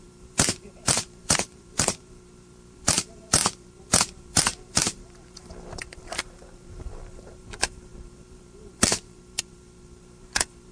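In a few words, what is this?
gunshot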